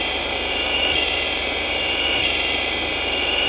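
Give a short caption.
Hitachi DK225A-14 2.5-inch hard drive seeking under a benchmark, its head actuator clicking over a steady high whine, in a drive the owner calls very unhealthy.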